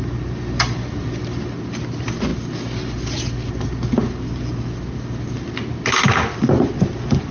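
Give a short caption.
Hands opening a rigid cardboard gift box: the satin ribbon is pulled off and the lid is lifted off.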